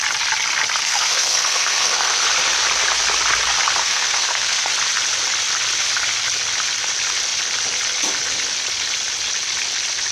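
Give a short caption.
Whole fish deep-frying in hot oil in a steel wok: a steady sizzle with crackling.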